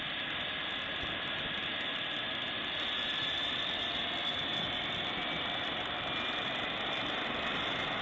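Eurocopter EC135 air ambulance helicopter running on the ground with its rotor turning: a steady turbine whine over rotor and engine noise, getting slightly louder about two and a half seconds in.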